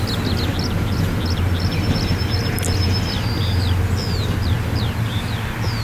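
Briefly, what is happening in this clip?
Birds singing and chirping throughout, over a low rumble that slowly fades as an electric locomotive with its double-deck coaches moves away.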